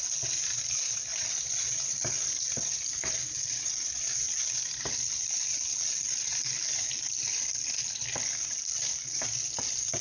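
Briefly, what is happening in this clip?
Diced chicken frying in a nonstick pan.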